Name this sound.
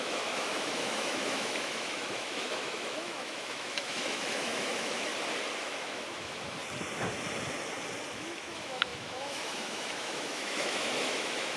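waves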